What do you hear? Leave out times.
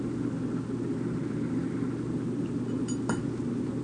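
A steady low mechanical hum, with a few faint clicks and crunches from a cat eating food off a plate.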